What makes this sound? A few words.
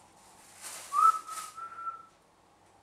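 whistling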